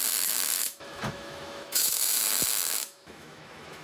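Wire-feed welder arc crackling in two bursts of about a second each, with a short pause between them as the weld is stopped and restarted.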